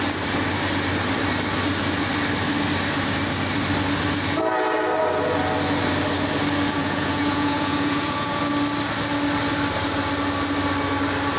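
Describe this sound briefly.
Freight train passing at close range.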